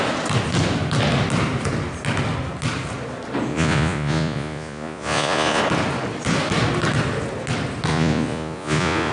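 Basketball bouncing on a hardwood gym floor between free-throw attempts, a few thumps at uneven spacing, with voices murmuring in the echoing gym.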